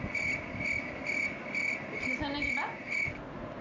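A high-pitched chirp repeating evenly about twice a second, like a cricket's, stopping shortly before the end, with a brief voice sound partway through.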